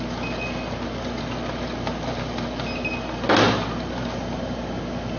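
Two short high beeps from a handheld infrared thermometer, about a second and about two and a half seconds in, over a steady hum. A single loud knock about three seconds in.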